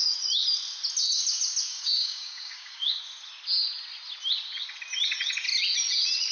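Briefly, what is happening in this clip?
Birds singing.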